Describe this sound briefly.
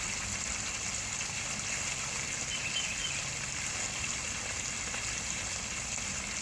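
Water steadily trickling and splashing into a koi pond, an even, unbroken splashing hiss, with a few brief high chirps over it.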